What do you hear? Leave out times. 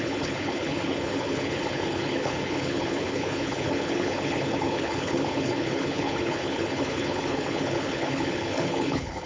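Miele Novotronic W715 washing machine on a rinse: a steady rush of water into and around the drum holding the wet duvet, typical of the drum filling for another rinse.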